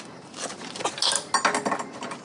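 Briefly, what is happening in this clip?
Scattered metal clanks and knocks as a welded steel riser block is set into a lathe chuck, three louder ones with a brief ring.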